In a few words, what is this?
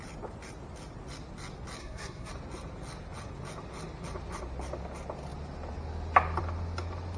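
ratchet wrench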